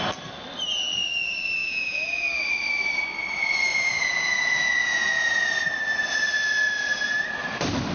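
Arena pyrotechnics going off, with a long whistle sliding slowly down in pitch for about seven seconds. The whistle cuts off with a loud burst of noise about seven and a half seconds in.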